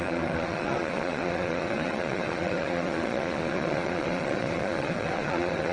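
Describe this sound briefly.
Fiber laser marking machine running: a steady hum and whir with a faint held tone, unchanging in level.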